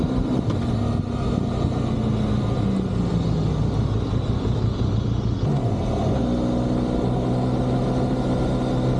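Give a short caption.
Benelli 502C motorcycle's parallel-twin engine running under way.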